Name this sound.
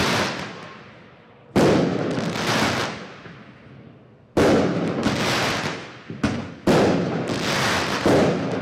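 fireworks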